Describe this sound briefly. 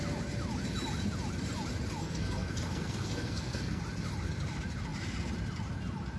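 Passenger train coaches rolling past on the rails with a steady rumble.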